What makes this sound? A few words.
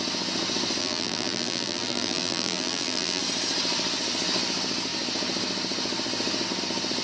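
band saw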